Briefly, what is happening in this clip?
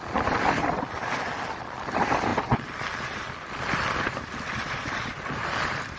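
Wind rushing over the microphone of a camera carried by a skier at speed, mixed with skis hissing and scraping on firm groomed snow.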